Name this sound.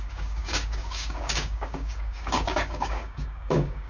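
plastic wrapper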